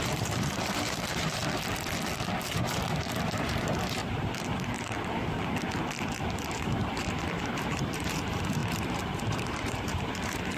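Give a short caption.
Plastic parcel wrapping and packing tape crinkling and rustling as they are handled and cut with scissors: a steady crackly rustle with scattered sharp snips and clicks.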